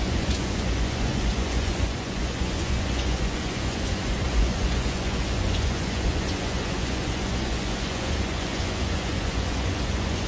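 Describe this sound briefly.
Steady heavy rain falling in a thunderstorm.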